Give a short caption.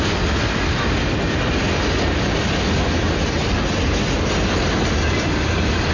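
Freight train cars rolling past at speed: a steady rumble and clatter of steel wheels on the rail, holding at an even level throughout.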